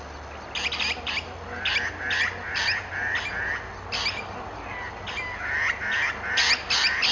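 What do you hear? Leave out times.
Small birds giving mobbing alarm calls at a perched barn owl.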